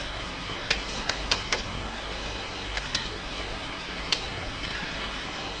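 Computer keyboard keystrokes: scattered single key clicks at an irregular, unhurried pace as a word is typed, over a steady background hiss.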